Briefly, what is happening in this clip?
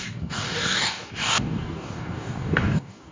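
Electric drill boring a small hole into a plywood board in three short bursts, its whine sliding up and down in pitch as the bit cuts.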